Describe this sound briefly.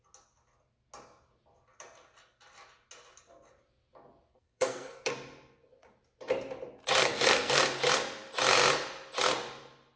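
Light metallic clicks and rattles of steel parts being handled.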